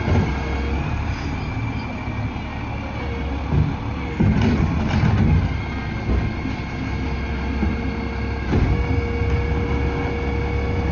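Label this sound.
garbage truck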